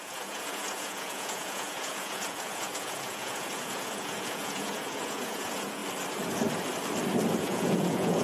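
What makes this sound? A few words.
thunderstorm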